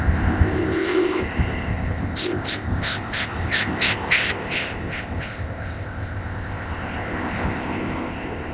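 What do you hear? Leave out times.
Amtrak Superliner bilevel passenger cars rolling slowly into the station, a steady low rumble from the wheels on the rails.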